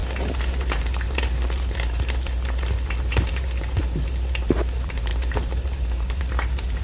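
Chicken legs sizzling in the pulled-out basket of a Philips Airfryer XXL, with scattered crackles and pops of hot fat, partway through cooking and not yet done. A steady low hum runs underneath.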